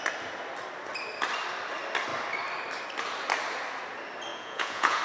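Badminton shuttlecock hits, about six sharp cracks irregularly spaced roughly a second apart, echoing in a large sports hall, with brief squeaks of court shoes.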